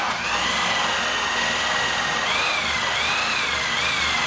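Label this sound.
drill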